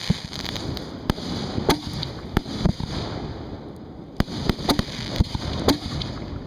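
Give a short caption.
Aerial firework shells going off close overhead, heard from beside the launch racks: a dense run of sharp bangs and crackling.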